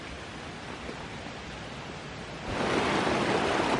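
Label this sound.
rushing noise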